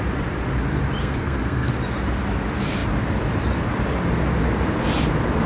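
Steady low rumble of distant city traffic, with a few faint high bird chirps early on and two brief hisses about two and a half and five seconds in.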